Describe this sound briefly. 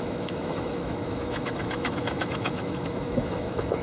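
A clear plastic tube is knocked into place on a 3D-printed plastic hopper.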